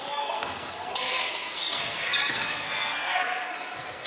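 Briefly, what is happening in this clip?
Basketball game sounds in a gymnasium: a ball dribbled on the hardwood floor, sneakers squeaking and voices calling out across the hall.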